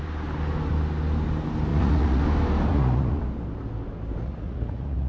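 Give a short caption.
A van driving up the road and passing close by.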